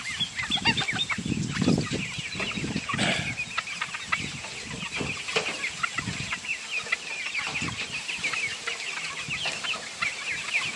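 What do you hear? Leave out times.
Chickens clucking.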